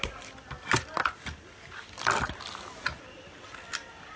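Bead-filled slime being squeezed and pressed by hand, giving irregular crunchy clicks and squishes, a few louder snaps about half a second in and again midway.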